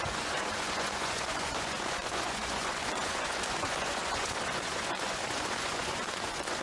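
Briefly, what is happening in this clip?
Heavy rain hitting an umbrella held overhead: a steady, dense crackling patter of drops.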